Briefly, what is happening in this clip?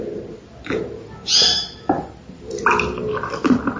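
Frothy pineapple juice poured from a cooking pot into drinking glasses, glugging and splashing in a string of separate gurgles.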